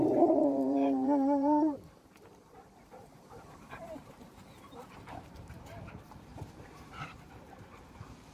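A dog gives a loud, drawn-out whining cry lasting about two seconds, its pitch wavering near the end. Afterwards there are only a few faint whimpers.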